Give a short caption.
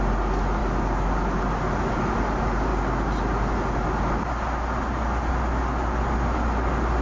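Steady roar of an airliner cabin.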